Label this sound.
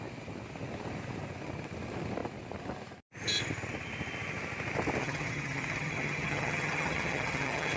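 traffic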